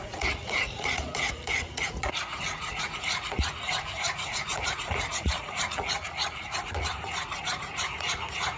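Cake batter being mixed by hand in a bowl as flour is worked in: a utensil scrapes and knocks against the bowl in quick repeated strokes, several a second.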